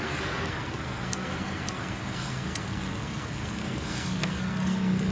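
Wire whisk beating batter in a glass mixing bowl: wet stirring with the wires scraping and clicking against the bowl, over a steady low hum.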